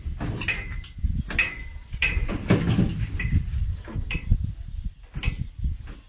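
Home-made steel car rotisserie creaking and squeaking at its pivots as a bare car body shell is turned on it by hand. About seven short squeaks come roughly a second apart, with a longer groaning squeal partway through.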